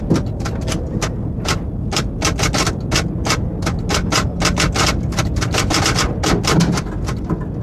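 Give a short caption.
Footsteps of several people walking briskly on a hard floor.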